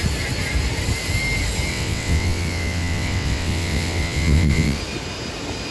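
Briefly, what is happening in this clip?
Indistinct voices of people in the open over a steady low rumble.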